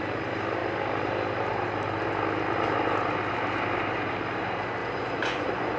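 T129 ATAK attack helicopter in display flight, its rotors and twin turboshaft engines making a steady sound.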